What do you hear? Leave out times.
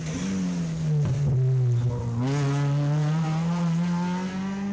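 Rally car engine running hard past the spectators.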